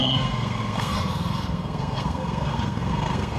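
Classic trials motorcycle engine revving up at the start, then running low and steady, with the revs rising again near the end. A brief high tone sounds right at the start.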